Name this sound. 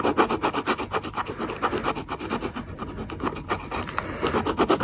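pen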